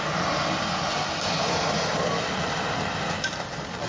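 Burning fuse flaring in flames around the base of a glass flask, a steady rushing hiss, with two sharp cracks, about one and a half seconds in and again near the end. The fuse is heating the glass so that the flask cracks along the ring into a bowl.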